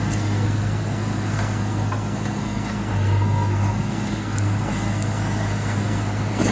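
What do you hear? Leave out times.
JCB backhoe loader's diesel engine running steadily while the backhoe arm digs.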